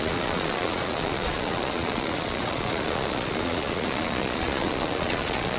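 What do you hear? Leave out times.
Steady rush of falling water from a waterfall, an even, unbroken hiss of water noise.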